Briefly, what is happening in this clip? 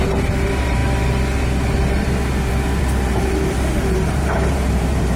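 SANY hydraulic excavator running steadily, its engine and hydraulics giving a constant whine over a low hum.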